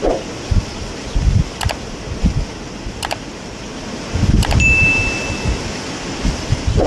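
Three light metallic clinks, evenly spaced, then a short clear ringing ding that dies away after about a second, with soft low knocks throughout.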